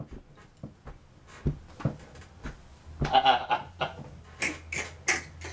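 A man laughing hard and helplessly in breathy, wheezing bursts, with a run of short sharp clicks between them.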